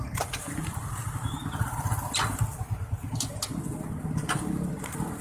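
Motorcycle and other vehicle engines running slowly in a traffic jam, a low pulsing rumble, with a few sharp clicks and knocks from the phone being handled.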